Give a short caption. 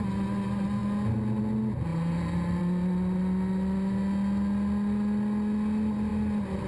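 Rotax DD2 kart's 125 cc two-stroke single-cylinder engine at racing speed, heard from on board.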